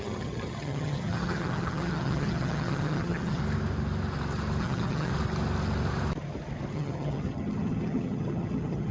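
A 2020 Sea-Doo Fish Pro personal watercraft's three-cylinder Rotax engine running slowly, with water splashing at the hull. From about one and a half seconds in it is louder, with the rush of spray from the wake, and about six and a half seconds in it drops suddenly back to a quieter, slower run.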